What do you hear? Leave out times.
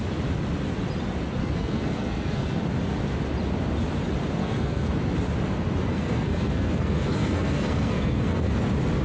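Freight train cars rolling past.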